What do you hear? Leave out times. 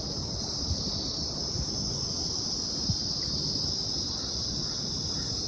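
Steady, high-pitched insect chorus droning without a break.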